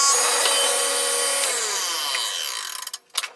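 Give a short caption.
Scattered metal clicks and clatter as a wobble-wheel dado blade is adjusted and refitted on a table saw arbor.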